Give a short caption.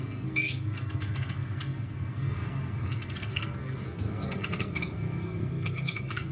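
Small woodpecker giving sharp, squeaky calls in short rapid series.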